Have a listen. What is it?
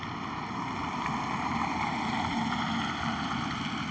Sound effects > Vehicles
car passing 8
car, drive, vehicle